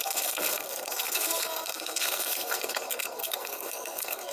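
Scissors snipping through a plastic courier mailer bag, then the plastic and bubble wrap crinkling and rustling as it is handled: a run of irregular sharp crackles.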